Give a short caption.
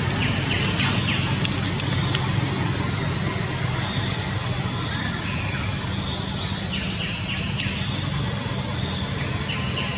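Forest ambience of insects droning steadily at a high pitch, with a low rumble underneath and a few faint chirps.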